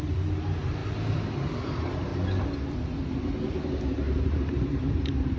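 Loud car exhaust rumbling steadily, a low engine drone with a faint tick a little before the end.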